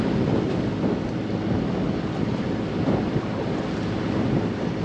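Steady wind buffeting the microphone over the rush of water along the hull of a yacht under way.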